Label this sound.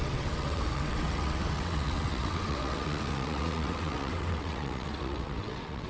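van engine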